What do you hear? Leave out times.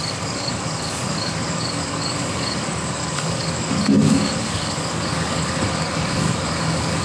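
Crickets chirping steadily in an even, rapid pulse.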